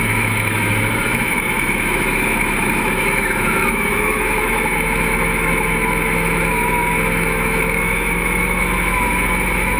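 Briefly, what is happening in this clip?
Off-road 4x4 buggy's engine running loud and steady, heard from an onboard camera, its pitch drifting slowly up and down with the throttle as it works through mud and up a dirt climb.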